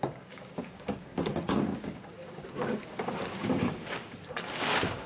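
Water splashing and irregular thumps of a body against a Feelfree sit-on-top kayak's hull as a swimmer climbs back aboard from deep water, the biggest splash about four and a half seconds in.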